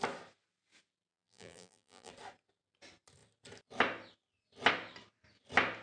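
Large steel kitchen knife chopping green chillies and then ginger on a wooden chopping board: an irregular run of blade-on-board thuds, some light and quick, with a few heavier chops about a second apart in the second half.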